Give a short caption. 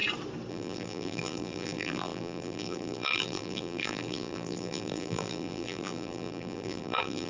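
Wooden spoon stirring a wet, chunky chicken-and-salsa mixture in a glass bowl: soft wet squelches.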